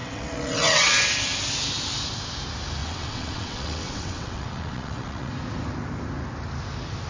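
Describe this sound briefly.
FPV racing quadcopters flying a gate course.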